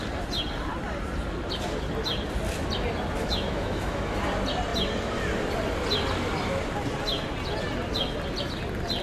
Easo Plaza
Captation : ZOOM H6
Gipuzkoa, Euskadi, España